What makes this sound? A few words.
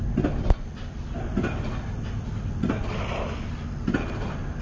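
fishing reel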